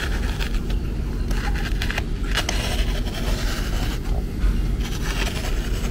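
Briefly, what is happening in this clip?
Utility knife slicing through the leather backing of a ram fur pelt, a faint scratchy scraping in short irregular strokes.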